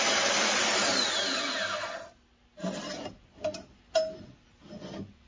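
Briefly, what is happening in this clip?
Benchtop band saw cutting through a cast turbocharger bearing housing.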